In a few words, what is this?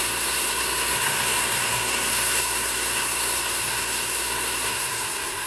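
air inflator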